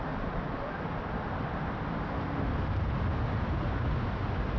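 Wind buffeting the microphone, a steady rumbling noise with no clear rhythm.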